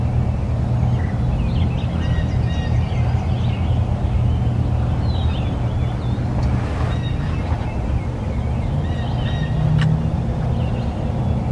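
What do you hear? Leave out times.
Wild turkey gobbling several times, over a steady low rumble.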